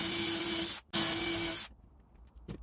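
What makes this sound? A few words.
power tools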